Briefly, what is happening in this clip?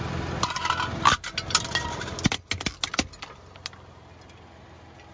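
Car tyre rolling over plastic bottles filled with small beads: the plastic cracks in a series of sharp snaps, and the beads scatter and click across the asphalt. A low car rumble sits under several of the crushes.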